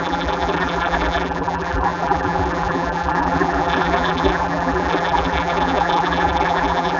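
Steady wind noise on a faulty camera microphone. Over it, a high, fast crackling buzz comes and goes in stretches of one to two seconds.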